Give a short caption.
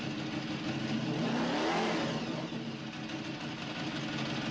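Ducati Desmosedici RR's V4 engine idling steadily just after being started, with three short throttle blips that rise and fall in pitch.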